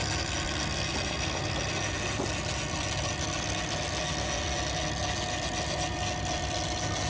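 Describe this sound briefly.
Steady hum and whine from a power inverter running off a car battery, mixed with the drive motors of a Meade LXD 750 equatorial mount slewing under load.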